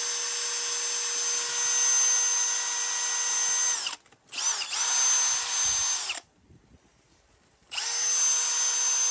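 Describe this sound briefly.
Milwaukee 2902 M18 compact brushless hammer drill/driver running with no load in four trigger pulls.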